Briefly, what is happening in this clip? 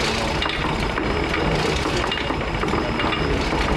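Fire burning in the twin furnaces of a Lancashire steam boiler: a steady low roar with irregular crackles and clicks.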